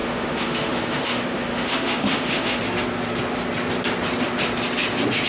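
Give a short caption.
Paintbrush scrubbing acrylic paint onto a stretched canvas.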